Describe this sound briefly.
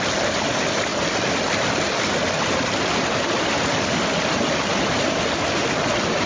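Rushing water of a rocky river.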